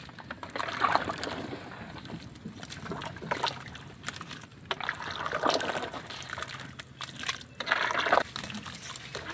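Thin chicken curry sloshing and splashing in a metal pot as a ladle stirs it, in about five swirling strokes roughly two seconds apart, with light clicks of the ladle among them.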